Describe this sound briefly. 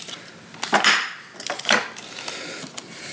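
Silver and copper rounds in plastic flips being handled on a table: a few light clicks and plastic rustles.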